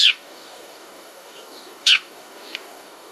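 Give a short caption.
House sparrow chirping.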